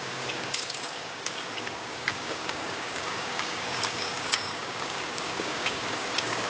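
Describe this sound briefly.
The crunchy panko crust of a fried breadfruit piece crackling as it is handled and broken apart by hand: small sharp cracks over a steady hiss.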